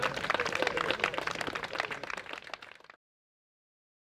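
Audience applause of many irregular claps, fading and then cut off abruptly about three seconds in, followed by silence.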